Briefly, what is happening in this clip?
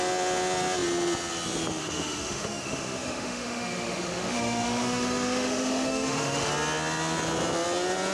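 Sport motorcycle engine heard from on board at racing speed, its pitch climbing under acceleration, stepping down at gear changes and falling away under braking into corners.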